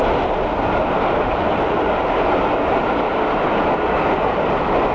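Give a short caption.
Steam-hauled train's passenger carriages rolling past on the rails, a loud, steady noise of wheels and running gear.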